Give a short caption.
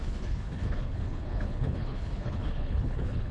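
Steady low rumble of wind buffeting the microphone of a moving bicycle, mixed with its tyres rolling along a tarmac path, with a few faint clicks.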